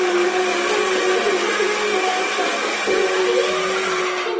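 A small electric appliance motor running steadily with a whirring hiss, which cuts off shortly before the end.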